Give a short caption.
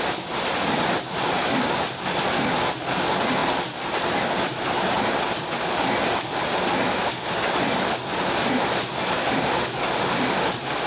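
Gardner horizontal single-cylinder stationary engine running slowly.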